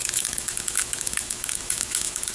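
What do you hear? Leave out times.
Acrylic nail tapping and scraping against front teeth, close to the microphone: a rapid, uneven run of small sharp clicks and scratches.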